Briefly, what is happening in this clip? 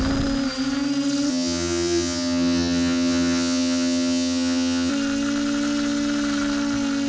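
Quadcopter drone's motors and propellers humming steadily with a high whine on top.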